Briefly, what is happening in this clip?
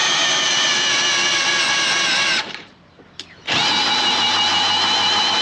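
Cordless drill winding a slide-on camper's jack leg down, its motor whining in repeated runs.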